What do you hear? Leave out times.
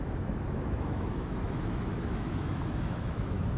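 Steady rushing wind noise on the microphone, with no distinct events.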